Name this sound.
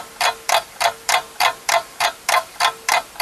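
alarm clock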